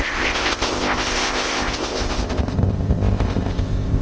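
Wind buffeting the microphone of a camera on a moving car, over a steady low rumble from the road. The airy hiss drops away about two-thirds of the way through, and the low rumble carries on.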